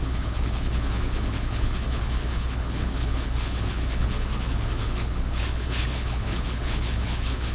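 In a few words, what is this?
pencil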